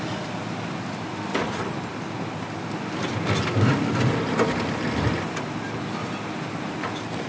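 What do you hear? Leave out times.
Heavy hydraulic excavators running steadily while their demolition jaws break up a concrete bridge deck.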